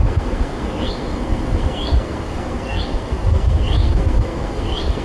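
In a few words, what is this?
songbird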